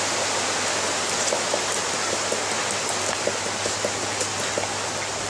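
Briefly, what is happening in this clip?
A steady hiss, with faint scattered crackles and ticks of nettle fibre being peeled from the stem by hand.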